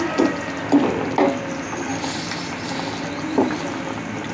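Wooden spoon stirring a bubbling beef curry in an aluminium karahi, with a few light knocks of the spoon against the pan.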